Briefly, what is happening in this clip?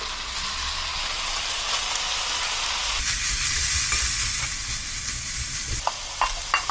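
Beef and oyster mushrooms sizzling in perilla oil in a frying pan, stirred with a wooden spatula.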